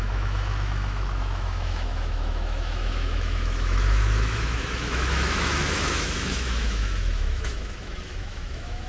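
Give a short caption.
Street traffic noise: a low, uneven rumble.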